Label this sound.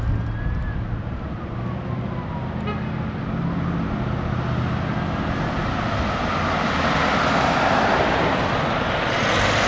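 road traffic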